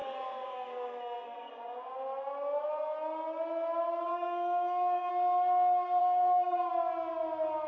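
A wailing air-raid siren: its pitch sinks, climbs slowly to a peak about two-thirds of the way through, then sinks again.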